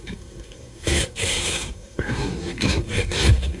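Fingernail picking and scraping at the adhesive sticker seal on a plastic card storage cube: faint scratching and rubbing in short spells, with a few small clicks.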